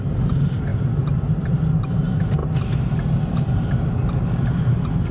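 Steady road and engine rumble inside a moving vehicle's cabin, with a few scattered faint ticks.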